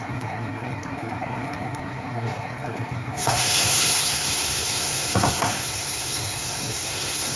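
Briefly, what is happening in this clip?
Tofu sizzling as it is sautéed in a pot.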